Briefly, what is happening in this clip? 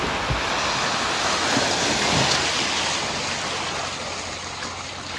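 A vehicle driving through a flooded ford.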